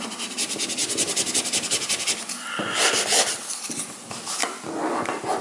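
Plastic wrap squeegee scraping and rubbing across 3M 1080 vinyl wrap film on a car trunk lid, working out air bubbles. The strokes are faint, with a rapid ticking scrape from about half a second in and a louder stroke midway.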